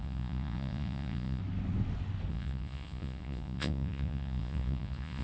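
Light aircraft engine idling with a steady low hum, mixed with wind on the microphone. A single sharp click about three and a half seconds in.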